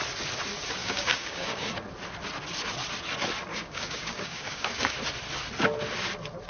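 Kitchen paper rubbing over a steel fire plate wetted with brake cleaner: a run of uneven scrubbing strokes as the plate is wiped clean.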